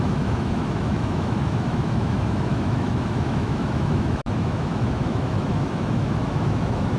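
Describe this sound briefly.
Mountain river rapids rushing steadily over boulders.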